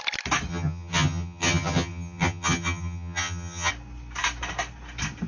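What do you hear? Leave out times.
Metal support braces being pulled out and handled.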